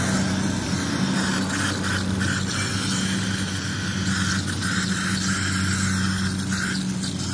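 Aerosol insect repellent sprayed heavily onto a yellowed plastic headlight lens, a continuous hiss, over a steady low hum.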